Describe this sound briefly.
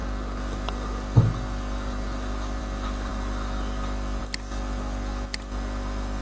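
Steady low electrical mains hum from the recording setup.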